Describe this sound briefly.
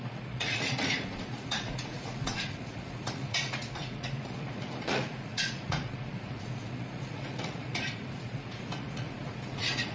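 Metal ladle scraping and clinking against a metal frying pan as sliced onions are stirred in hot oil on the way to golden brown, with a light sizzle. A steady low hum runs underneath.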